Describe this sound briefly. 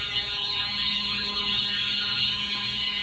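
Simplex fire alarm horns sounding in a steady, unbroken tone, set off by a cooking mishap.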